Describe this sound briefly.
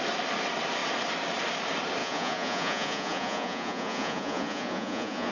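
F/A-18 fighter jet flying past, its jet engines making a steady, loud rushing noise.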